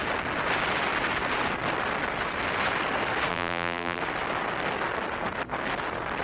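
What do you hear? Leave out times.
Steady wind buffeting the microphone on the outside walkway of a moving locomotive, with the train's running noise underneath.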